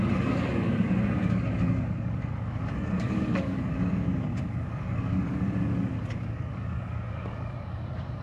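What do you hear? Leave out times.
Heavy vehicle engine revving up and falling back over and over, in clusters of quick swells with quieter gaps between them, with a few sharp cracks or knocks.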